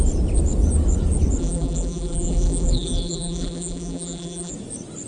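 Dry-country outdoor ambience with a low wind rumble, insects chirping in a steady high pulse, and birds giving several short whistles that fall in pitch. It all fades out toward the end.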